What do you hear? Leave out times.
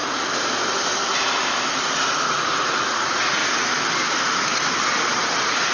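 A machine running steadily, a constant loud motor drone with a few faint clicks.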